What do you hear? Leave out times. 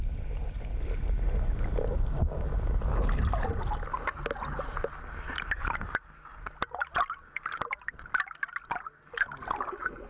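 Seawater on a moving camera.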